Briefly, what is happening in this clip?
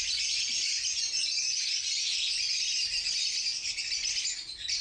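Many lovebirds chattering and calling at once: a dense, steady, high-pitched din.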